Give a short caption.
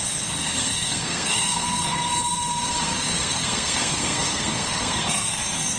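Coal cars of a freight train rolling past: a steady rumble of steel wheels on rail, with high-pitched wheel squeal and a few sharp clanks.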